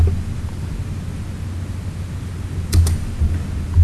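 Laptop keys being pressed, a few sharp clicks with dull low thuds: near the start, about three seconds in and at the end.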